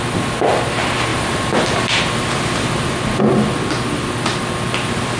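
Six or so sharp, separate clicks and knocks. The loudest, about three and a half seconds in and with a duller thud to it, is an egg being set down on a wooden tabletop.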